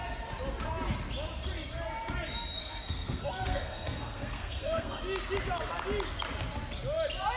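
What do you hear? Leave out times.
Indoor basketball game echoing in a large hall: a basketball bouncing on the hardwood court.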